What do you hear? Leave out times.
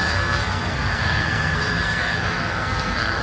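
Electric pet grooming clipper running with a steady buzz and a thin high whine.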